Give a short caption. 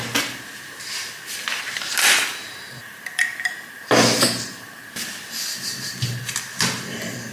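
Things being set down on a desk, an aluminium foil food tray, a fork and a glass, make a few separate knocks and clatters.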